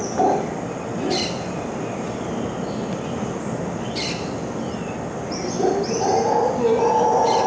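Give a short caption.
Mantled howler monkeys calling.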